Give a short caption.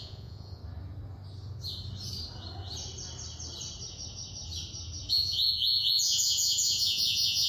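Caged male double-collared seedeater (coleiro) singing: scattered short high chirps between two loud, fast rattling phrases.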